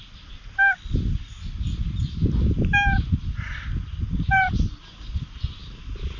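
Three short, clear animal calls spaced a second or two apart, over a louder low rumbling noise on the microphone.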